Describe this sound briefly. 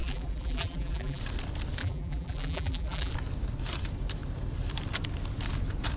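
Sheets of paper rustling and crackling as pages are turned and leafed through, in quick irregular rustles over a low steady hum.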